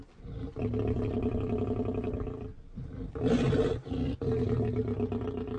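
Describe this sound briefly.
Lion calling at close range.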